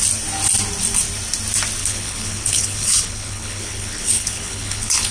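Tadka of dried red chillies, bay leaf and cumin crackling faintly in hot mustard oil in a small pan, with scattered small pops.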